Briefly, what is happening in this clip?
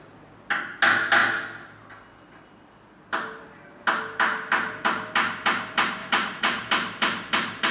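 Hammer blows: a few single strikes.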